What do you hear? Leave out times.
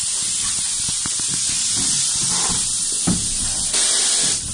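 Spray polyurethane foam gun spraying insulation into a wall cavity: a steady high hiss of the foam jet.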